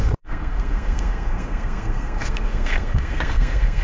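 Low rumble on the microphone with a few scattered clicks and knocks, broken by a brief dropout about half a second in.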